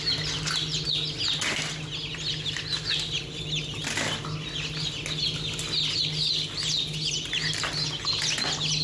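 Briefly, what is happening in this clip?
A crowd of newly hatched chicken chicks peeping continuously, many short high cheeps overlapping, over a steady low hum. A few sharp knocks sound here and there.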